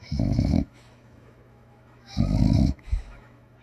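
Bulldog snoring while relaxed under a chin rub: two short snoring breaths, each about half a second long and about two seconds apart.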